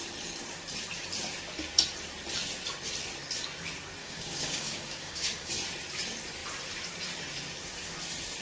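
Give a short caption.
Tap water running steadily into a sink, with a few sharp splashes.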